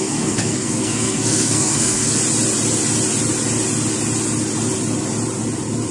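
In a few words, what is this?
frying food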